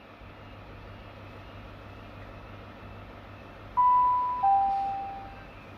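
Railway station PA attention chime: two notes about three and a half seconds in, the second lower than the first, each ringing and fading, the cue for a platform announcement. Underneath is a steady low rumble and hum of train and station noise.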